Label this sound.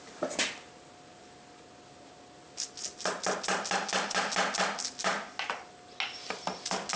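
hammer tapping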